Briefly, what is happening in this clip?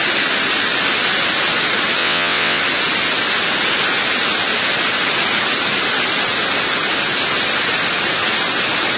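Waterfall pouring down a rock face onto boulders: a steady, even rush of water that does not change.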